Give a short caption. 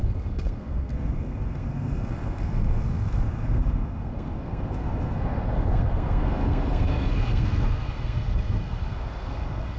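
Inline skates rolling on asphalt, with wind rushing over the microphone, a steady low rumble.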